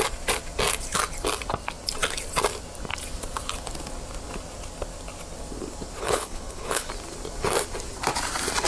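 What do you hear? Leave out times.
Close-miked chewing of soft, powdery ice coated in matcha powder: a dense, irregular run of crisp crunches and crackles as the ice is bitten and chewed.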